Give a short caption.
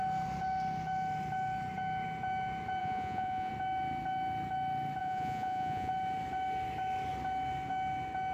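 Railway level-crossing warning bell ringing.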